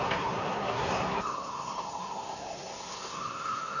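A siren wailing: one tone sliding slowly down and then back up, over a low street hum that drops away about one and a half seconds in.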